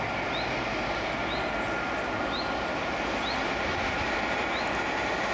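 A small bird repeating a short rising chirp about once a second over a steady outdoor hiss. The rumble of an approaching Class 86 electric locomotive and its coaches grows slowly louder in the last couple of seconds.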